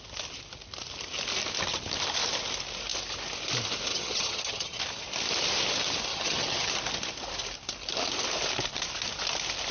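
Birds calling in the forest over a continuous rustle and crackle, like movement through dry vegetation.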